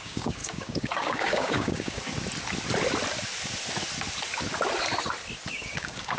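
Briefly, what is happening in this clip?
Kayak being paddled: irregular splashes and sloshing of the paddle in the water.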